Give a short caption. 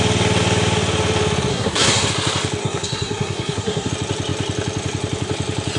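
A small engine running steadily.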